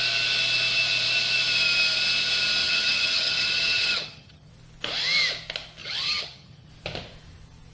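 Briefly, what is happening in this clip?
Electric drill boring a hole into a wooden board.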